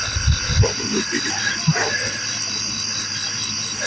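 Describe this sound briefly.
Night chorus of frogs and insects calling steadily.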